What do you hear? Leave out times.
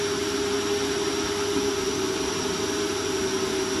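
Canister vacuum cleaner running steadily, a constant hum and rush of air.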